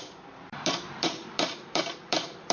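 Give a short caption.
A hammer tapping steel coach screws into timber.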